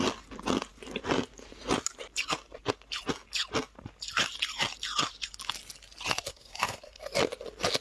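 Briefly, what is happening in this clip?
Powder-coated ice chips bitten and chewed close to a clip-on microphone: a rapid, continuous run of crisp, crackly crunches.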